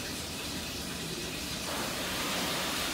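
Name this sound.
running water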